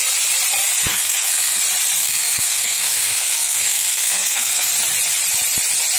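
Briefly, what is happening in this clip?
Coriander leaves sizzling in hot oil in a wok, a steady frying hiss, with a few faint clicks of a metal spatula against the pan.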